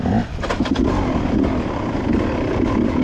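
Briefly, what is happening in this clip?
Off-road dirt bike engine heard from on board, revving up and down under changing throttle while riding a rough trail.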